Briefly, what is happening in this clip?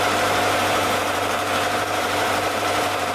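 Engine of a Perfect Gas Generators PGG biogas-fuelled generator set running steadily at constant speed, loud and even.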